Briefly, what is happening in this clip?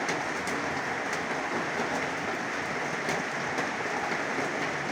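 Heavy rain falling in a steady downpour, an even hiss with scattered sharper strikes of individual drops.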